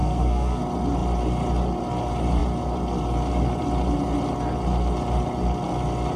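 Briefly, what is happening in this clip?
GE dishwasher running mid-cycle.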